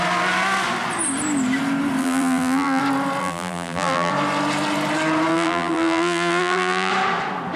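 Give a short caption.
Porsche 911 rally car's flat-six engine running hard at high revs as the car passes on a gravel stage. The pitch slides up and down.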